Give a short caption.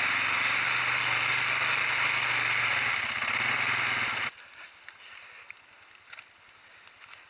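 Quad bike (ATV) engine running steadily as it drives over rough forest ground, a low hum under a broad rushing noise.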